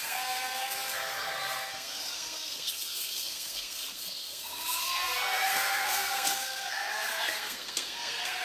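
Sheep bleating, several calls in bouts, the longest and loudest from about five to seven seconds in.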